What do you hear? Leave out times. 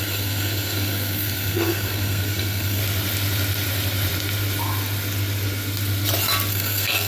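Sliced onions sizzling as they fry in oil in a stainless-steel pressure cooker, with a steady low hum underneath.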